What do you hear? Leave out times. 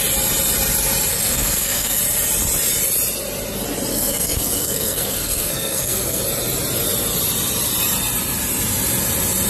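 CNC plasma cutting machine cutting steel box section: a steady hiss from the cut over a constant machine hum.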